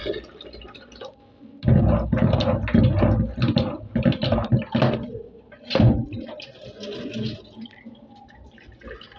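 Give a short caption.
Water splashing in a plastic bowl as a hand swishes shelled green peas around to wash them, with water running into the bowl.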